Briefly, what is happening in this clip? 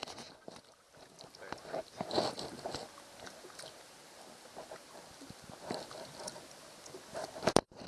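Shallow lake water splashing and sloshing around a musky held at the surface for release, mixed with crackling rubbing and knocks on the camera.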